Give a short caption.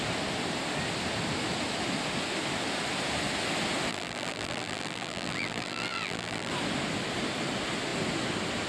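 Ocean surf breaking on a beach: a steady rush of waves.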